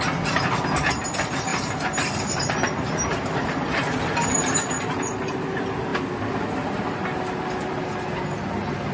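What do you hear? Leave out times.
Small crawler bulldozer's diesel engine running steadily under load, with its tracks clanking and rocks knocking and scraping as the blade pushes a pile of broken stone and soil.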